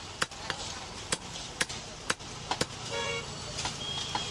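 Heavy butcher's cleaver chopping goat meat on a wooden log chopping block, sharp strikes about two a second that thin out after about three seconds. Passing traffic hums underneath, with a short pitched beep about three seconds in.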